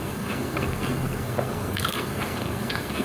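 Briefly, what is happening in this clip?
Close-up mouth sounds of eating a burrito: steady chewing with many small wet clicks and a few louder crunches.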